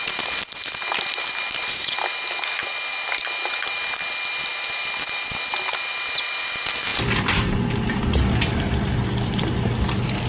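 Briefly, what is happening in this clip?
Eggs frying in a pan, sizzling with dense crackling and spitting.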